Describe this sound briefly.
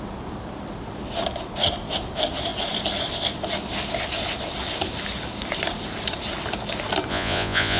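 A whisk beating an egg, sugar and honey mixture in a glass bowl, with quick light taps and clicks against the glass and a wet swishing.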